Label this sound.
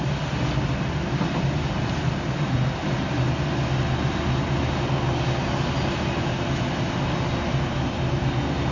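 excavator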